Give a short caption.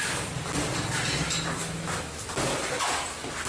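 Boxing gloves landing punches in sparring: several sharp slapping thuds at irregular intervals.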